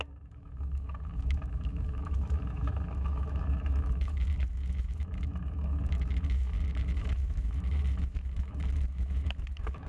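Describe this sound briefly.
Wind rumbling on a bike-mounted action camera's microphone as the bicycle pulls away from a stop and rides on; a steady low rumble.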